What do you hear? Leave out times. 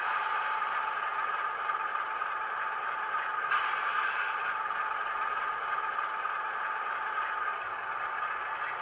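OO gauge model train running along the track.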